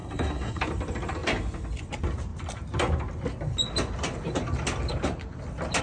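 Irregular metallic clinks and clanks of a trailer's steel safety chains and tongue hardware being handled at a pickup's hitch, the loudest knock about two and a half seconds in, over a low rumble.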